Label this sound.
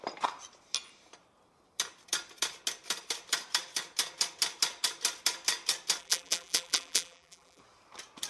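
hammer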